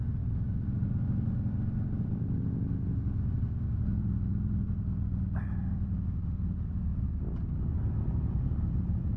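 A pack of Harley-Davidson V-twin motorcycles riding together, their engines rumbling at different revs and out of sync with one another, with the rider's own Electra Glide loudest.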